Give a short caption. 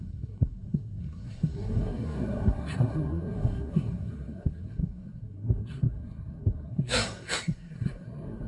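A hunter's footsteps through snow and tall grass, picked up by a camera mounted on the shotgun.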